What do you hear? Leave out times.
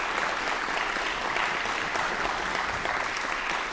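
Audience applauding.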